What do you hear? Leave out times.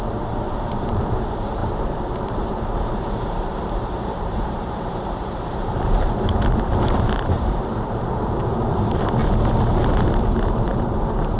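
Steady engine and tyre rumble of a car driving at about 35 mph, heard from inside the cabin.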